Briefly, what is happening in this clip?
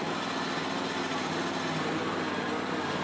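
Engine of a Max IV 6x6 amphibious ATV running steadily as the vehicle cruises through swamp water, with an even drone that holds level throughout.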